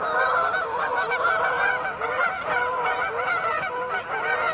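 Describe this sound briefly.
A flock of geese honking, many short calls overlapping.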